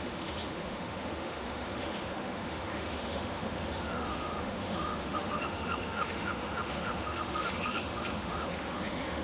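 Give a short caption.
Wild birds calling.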